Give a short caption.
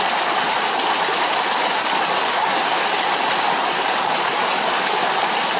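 Steady rushing of a stream's flowing water, an even unbroken wash of sound with no distinct events.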